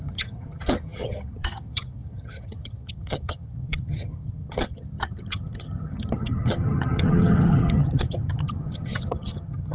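Snail shells and utensils clicking and clinking over and over during a meal of river snails. About five and a half seconds in, a vehicle passes, a low rumble that swells and fades over two seconds and is the loudest sound.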